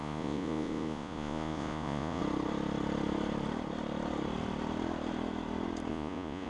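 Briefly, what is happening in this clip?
KTM 450 EXC's single-cylinder four-stroke engine running under way on a trail ride, its pitch stepping up and down with throttle and gear changes.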